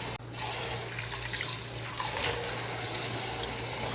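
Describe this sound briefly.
Kitchen tap running steadily into a stainless steel bowl of leafy greens in a sink, with hands swishing and rubbing the leaves in the water. A steady low hum lies underneath, and there are a few soft thumps.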